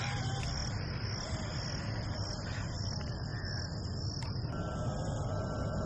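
Crickets chirring in a steady high pulsing chorus, over a constant low rumble.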